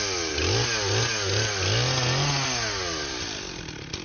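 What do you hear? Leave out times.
Gas chainsaw cutting into a log, the engine revving up and down again and again as the throttle is worked.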